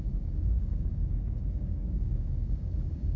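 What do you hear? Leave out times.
Steady low rumble of a moving car heard from inside the cabin: engine and road noise while driving.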